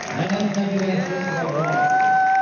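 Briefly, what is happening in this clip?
Audience applauding.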